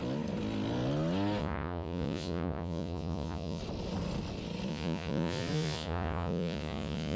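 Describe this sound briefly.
Dirt bike engine revving up and down again and again as the bike is ridden over soft wood-chip piles, heard close from a helmet-mounted camera.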